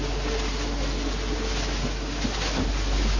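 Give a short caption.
Fishing boat's engine running steadily while a deck hose sprays water, a constant hiss over a low hum.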